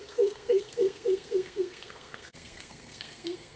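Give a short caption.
Greater coucal giving its deep booming coop-coop-coop call.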